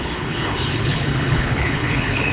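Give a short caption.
Street traffic at a city intersection.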